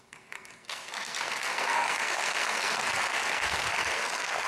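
Audience applauding: a few scattered claps, then the crowd joins in about a second in and the applause holds steady.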